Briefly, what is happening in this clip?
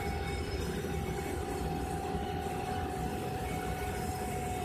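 CNC flatbed cutting table planing its own underlay board with a milling head: a steady mechanical hum with a low rumble and a couple of held tones.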